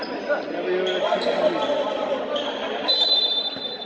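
A basketball bouncing on a hard indoor court under the chatter and voices of people in a large hall. Thin high squeaks come in during the second half.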